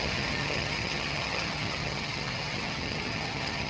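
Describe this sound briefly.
Steady rain with tyres hissing on a wet road, and traffic passing.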